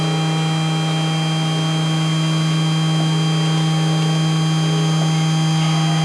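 Desktop PCB milling machine running: its motors give a steady hum with a thin high whine above it.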